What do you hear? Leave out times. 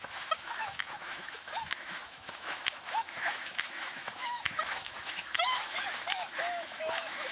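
Several Bohemian Shepherd (Chodský pes) puppies squeaking as they play together, many short high-pitched calls scattered throughout, over rustling and scuffling in the grass.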